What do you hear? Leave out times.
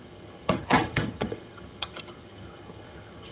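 Sharp plastic clicks and knocks from handling wireless earbuds and their charging case, in two quick clusters.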